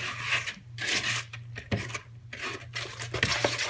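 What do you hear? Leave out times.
A spoon stirring a thick mayonnaise and brown sugar dressing in a mixing bowl: uneven wet scraping strokes with short pauses between them.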